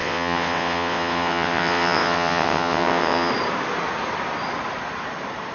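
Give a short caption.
A road vehicle passing by.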